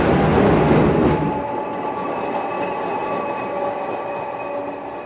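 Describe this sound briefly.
Old-style streetcar running on its rails, heard from inside the wooden car as a loud low rumble.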